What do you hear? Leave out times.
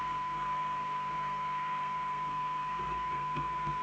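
Steady test tone from a signal generator, received and played through a Fidelity 2001 FM CB radio's speaker over a light hiss, while its receive coils are aligned. A few faint clicks from the trimming tool on the coils.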